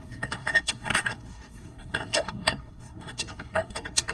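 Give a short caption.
Socket ratchet wrench clicking in short, irregular runs, with light metallic clinks, as bolts on a bulldozer's bottom track roller are turned.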